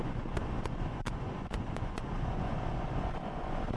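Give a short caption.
CFMoto CLX 700 motorcycle riding at road speed: the engine runs steadily under a constant wash of wind and road noise, with scattered sharp clicks.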